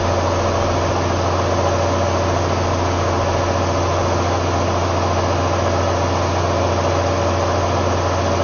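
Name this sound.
lathe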